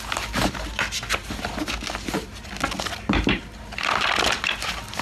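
A sheet of paper being handled, crinkling and rustling in irregular bursts, busiest about three to four and a half seconds in.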